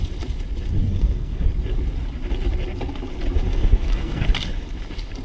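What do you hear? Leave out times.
Mountain bike riding down a bumpy dirt trail: a steady low rumble of riding noise and wind on the microphone, with scattered knocks and rattles from the bike over rough ground.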